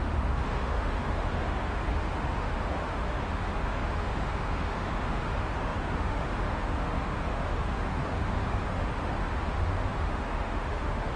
Wakefield Westgate train station, Wakefield, UK - Wakefield Westgate station
Sitting on the platform, waiting for a train.
December 2016